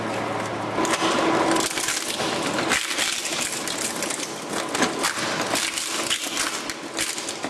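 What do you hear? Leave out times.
A twin-shaft shredder crushing a string of objects, with dense cracking and crunching of plastic and other material that changes character at several cuts.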